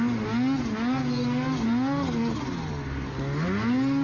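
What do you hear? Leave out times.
Ski-Doo 850 turbo snowmobile's two-stroke engine revving up and down over and over as the throttle goes on and off through tight, technical climbing in deep snow.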